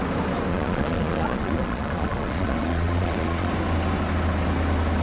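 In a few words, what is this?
truck engine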